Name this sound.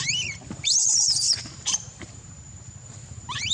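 monkey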